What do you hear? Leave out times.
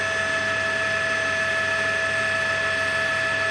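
Steady electrical-sounding hum made of several held tones, unchanging throughout.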